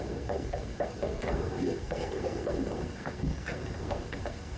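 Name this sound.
palette knife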